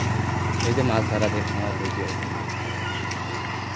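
A motorcycle engine's low, steady hum fades as the bike rides away down the road, with faint, brief voices of people nearby.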